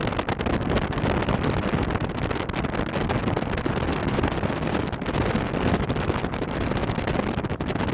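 Wind rushing and buffeting through an open car window at road speed, over the car's road noise.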